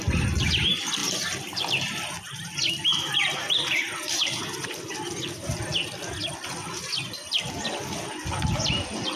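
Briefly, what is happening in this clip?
Small birds chirping: many short, quick, high-pitched chirps scattered irregularly, with a few low rumbles underneath.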